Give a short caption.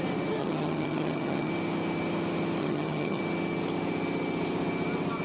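Jet airliner engine noise: a steady low drone with a high steady whine.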